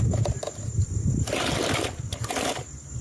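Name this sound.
crickets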